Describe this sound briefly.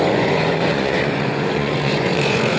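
Racing ATV (quad) engines revving hard, their buzzing pitch rising and falling over and over as the machines speed up and back off.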